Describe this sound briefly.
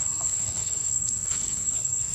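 Insects droning steadily in one unbroken high-pitched tone, with a few faint rustles and ticks.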